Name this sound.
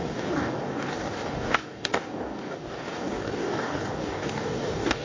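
skateboard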